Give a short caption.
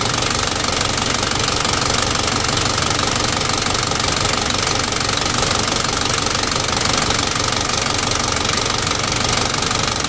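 Toyota Dyna 130 HT's diesel engine idling steadily with diesel knock.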